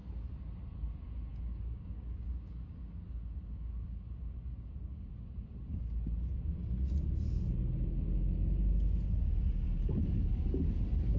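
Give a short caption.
Car driving, a steady low rumble of engine and road noise.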